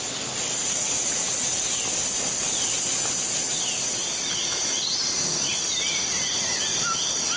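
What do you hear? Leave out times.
Amazon rainforest ambience: a steady, high-pitched insect drone.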